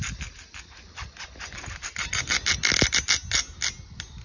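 Baitcasting reel being cranked in, giving a fast rhythmic ticking rasp of about six or seven ticks a second that grows louder about halfway through.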